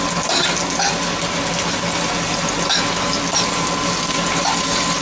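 Cornmeal-coated smelt frying in hot oil in a stainless steel pan: a steady sizzle, with a few sharp clicks as a utensil turns the fish against the pan.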